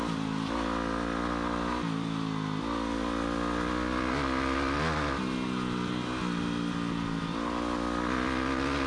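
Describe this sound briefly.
A motor vehicle engine running and revving, its pitch rising and falling repeatedly.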